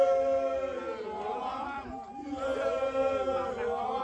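A group of men's voices chanting in unison, in two long held phrases with a softer stretch in between.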